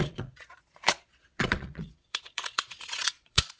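Hands handling a pistol and its magazine: irregular rustling scrapes and several sharp clicks of metal and polymer parts, the sharpest click near the end.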